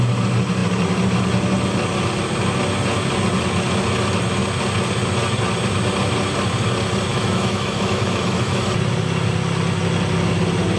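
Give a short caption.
Large CNC lathe turning a big metal workpiece under coolant spray: a steady low machine hum with noisy cutting and spray sound above it, the hum stepping up and down a little a few times.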